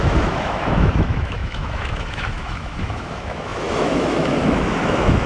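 Wind buffeting a kayak-mounted camera microphone over small waves washing in the shallows. About halfway through, a rougher scraping joins in as the plastic kayak hull is dragged up onto the sand.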